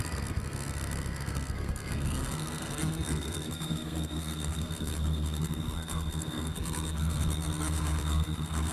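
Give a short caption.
Quadcopter's electric motors and propellers, heard from the camera on board.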